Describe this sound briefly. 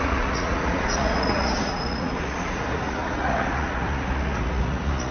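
City street traffic.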